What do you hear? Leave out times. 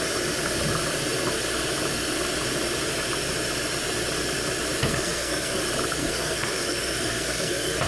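Hot tap water running steadily over browned ground beef in a strainer, rinsing the fat off.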